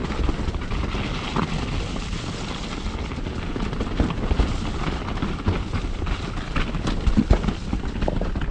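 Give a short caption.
Mountain bike rolling down a wet, rocky dirt trail: a continuous rumble of knobby tyres over dirt and rock, with frequent clicks and knocks as the bike rattles over roots and stones.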